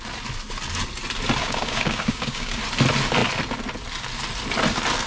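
Bagged ice cubes poured from a plastic bag into a plastic cooler box, the cubes clattering and rattling in a dense, continuous run of small knocks.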